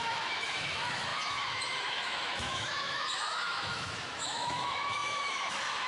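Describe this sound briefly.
Volleyball play in a large, echoing gym hall. Sneakers squeak on the sport court over and over, balls are struck, and a crowd chatters in the background.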